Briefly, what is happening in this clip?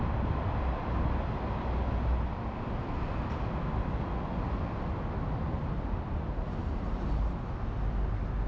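Steady outdoor background noise with a heavy low rumble and no distinct events.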